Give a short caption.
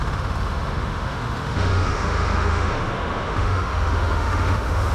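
Diesel engine of a SAME Centauro 70 tractor running steadily as its front loader begins loading wheat into a truck trailer.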